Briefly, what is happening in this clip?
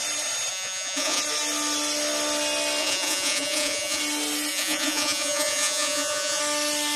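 CNC router spindle cutting a chair outline through a stack of bent plywood shells: a steady high whine over a loud, even cutting noise.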